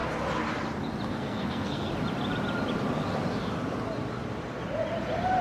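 Outdoor ambience: a steady faint noise bed with a quick series of high bird chirps about half a second in, and a faint distant voice near the end.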